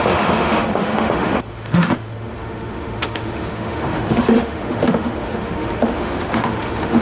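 For about two seconds, a steady rasping as a screwdriver turns a screw into the plastic end cap of a Viking 720 (Electrolux) canister vacuum. It stops abruptly and is followed by scattered clicks and knocks of hard plastic parts as the end cap is fitted onto the vacuum body, the loudest knock about four and a half seconds in.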